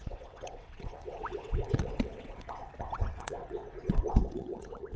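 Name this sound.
liquid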